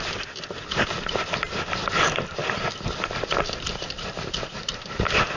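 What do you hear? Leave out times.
Rapid, irregular clicking and knocking from a jigging rod and reel being worked.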